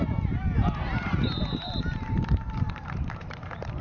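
Spectators shouting and cheering in overlapping voices as a youth football player makes a long run. A short, high whistle blast about one and a half seconds in is typical of a referee blowing the play dead.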